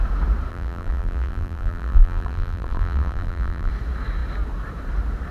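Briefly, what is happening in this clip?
Skis scraping and sliding over packed snow in a steady hiss.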